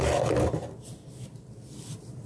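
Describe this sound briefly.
Scissors snipping through long hair as she trims her own fringe.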